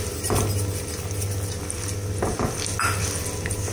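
A spatula stirring a thick spice mixture in oil in a stone-coated wok, with a few sharp clinks of a small steel bowl and utensils against the pan. The loudest clink comes about three seconds in.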